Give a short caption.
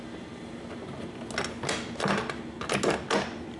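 Irregular light knocks and clicks of MDF boards being lifted, slid and set down on a CNC router table.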